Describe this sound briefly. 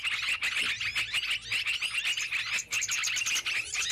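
Yellow-vented bulbuls (terucukan) calling and chattering without a break, many bubbly calls overlapping, played loud as a bird-trapping lure recording.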